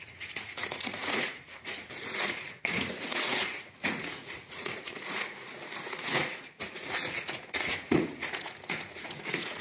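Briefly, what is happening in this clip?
A cardboard box being handled and opened, with scattered quieter rustles.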